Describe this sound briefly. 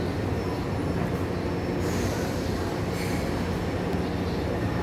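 Taipei Metro C301 steel-wheel train humming steadily at the platform.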